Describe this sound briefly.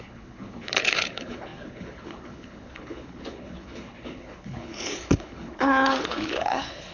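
Rustling and handling noises as grain is hand-fed to a barn animal.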